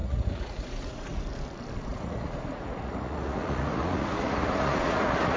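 Passing vehicle noise: a low rumble and a rushing hiss that grow steadily louder.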